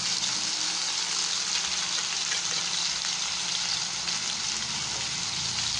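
Slices of pork steak frying in hot oil in a pan, a steady sizzle with fine crackling throughout.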